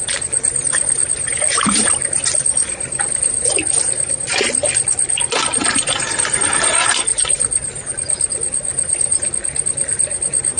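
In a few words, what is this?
bird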